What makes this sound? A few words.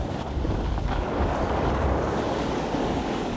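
wind noise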